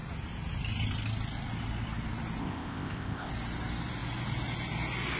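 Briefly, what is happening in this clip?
Steady road traffic noise: vehicles on the highway with a continuous low engine hum.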